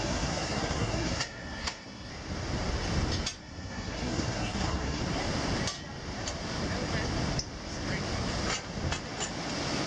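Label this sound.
wind and water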